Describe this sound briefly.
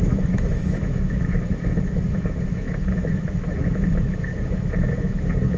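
Steady low rumble of wind buffeting the microphone.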